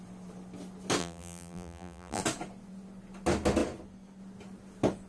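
Scattered metallic clinks and knocks of hand tools being handled while a wrench of the right size is picked out: a single knock, then a quick double, a short cluster, and one last knock.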